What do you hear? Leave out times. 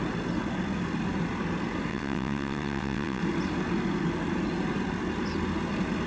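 A steady, low engine rumble with a constant hiss over it.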